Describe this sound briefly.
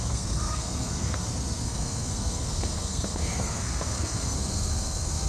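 Steady high-pitched chorus of summer insects buzzing in the trees, holding an even drone without breaks.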